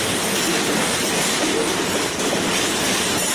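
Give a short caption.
Flatcars of a loaded continuous-welded-rail train rolling past, a steady noise of steel wheels running on the track.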